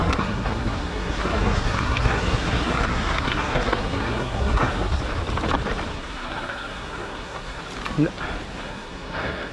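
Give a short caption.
Enduro mountain bike ridden fast down dirt forest singletrack: tyres on dirt and roots, with the frame and chain rattling over bumps and wind buffeting the camera microphone.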